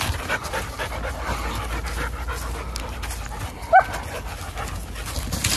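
Dogs panting while playing, with one short, high yelp about three and a half seconds in.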